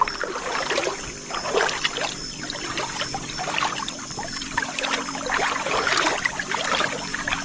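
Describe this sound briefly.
Irregular water splashing and sloshing in shallow river water as a fishing net is worked by hand, with a faint steady high-pitched tone throughout.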